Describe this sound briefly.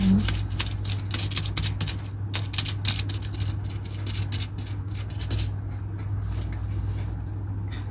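Silicone pastry brush stroking oil over aluminium foil lining a cake pan.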